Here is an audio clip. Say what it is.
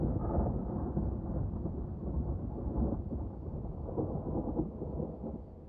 Soundscapes > Nature
Summer Thunder
The rumble of thunder followed by a thundershower. The background sound is calm at first, with summer crickets, then the rain arrives. I recorded this sound in a backyard surrounded by stone walls and pavers. * No background noise. * No reverb nor echo. * Clean sound, close range. Recorded with Iphone or Thomann micro t.bone SC 420.
ambience, ambient, blast, bolt, crickets, detonation, downpour, electricity, explosion, field-recording, flash, heat, hot, lightning, nature, outburst, rain, raining, rolling-thunder, rumble, rumbling, shower, storm, summer, thunder, thunderbolt, thunder-storm, thunderstorm, water, weather